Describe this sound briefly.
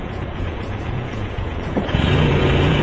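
Steady low rumble of a car idling.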